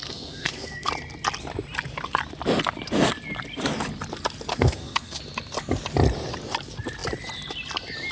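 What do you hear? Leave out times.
Wild boars grunting, a string of short, irregular grunts and snorts.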